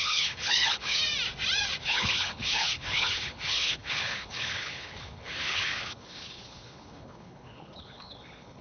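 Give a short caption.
Daiwa Airity carbon fishing pole being shipped out hand over hand, sliding in about a dozen quick pushes, each a rubbing stroke that rises and falls in pitch.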